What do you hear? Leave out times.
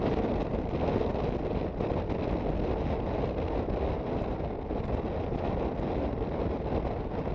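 Aprilia Sportcity Cube 250 scooter under way.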